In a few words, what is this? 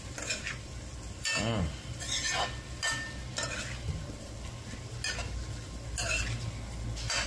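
spoon stirring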